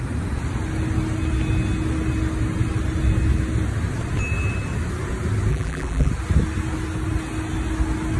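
Floodwater rushing through a street, a steady low rumbling wash of noise, with a faint steady tone that comes in twice.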